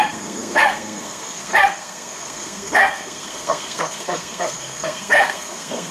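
A dog barking: five loud barks at uneven gaps of about one to two seconds, with quieter barks in between from about three and a half seconds in.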